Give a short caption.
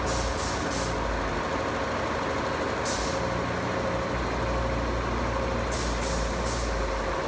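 Kirloskar KCX3 reciprocating ammonia refrigeration compressor running, a loud steady mechanical drone with a constant hum. A low rumble swells and drops several times, and there are short sharp clicks now and then.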